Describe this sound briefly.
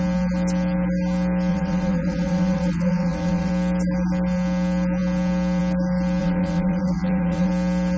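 Steady electrical mains hum with a buzzy tone.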